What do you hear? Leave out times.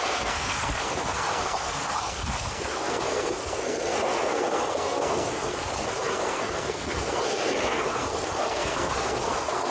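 Bow wave rushing and splashing along the hull of a San Juan 23 sailboat moving under sail, swelling and easing in uneven surges as it meets the chop. Wind buffets the microphone throughout.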